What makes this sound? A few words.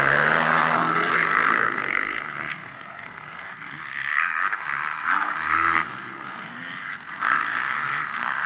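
motorcycle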